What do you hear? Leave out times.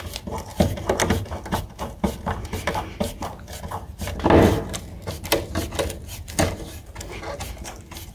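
Socket ratchet wrench clicking in rapid repeated bursts as stiff bolts are undone on a rusty car body.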